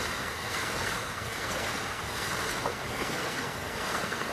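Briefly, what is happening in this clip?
Amtrak passenger train of Amfleet coaches passing at speed.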